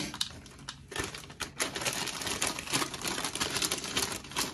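Plastic bag of milk chocolate chips crinkling as it is handled, with scattered light clicks of chips dropping into a bowl.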